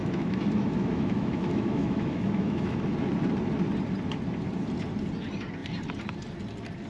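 Cabin noise of an Airbus A330-243 rolling out on the runway just after touchdown: a loud, steady low rumble of engines and runway roll that slowly fades over the last few seconds as the airliner slows.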